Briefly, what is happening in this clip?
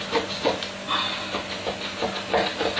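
Knife cutting raw baklava, butter-brushed phyllo layered with chopped nuts, into diamonds in a round metal pan: a run of soft, irregular clicks and taps as the blade goes through the pastry and meets the pan.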